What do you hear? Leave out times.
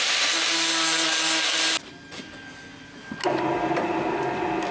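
Benchtop band saw running and cutting through a small block of wood.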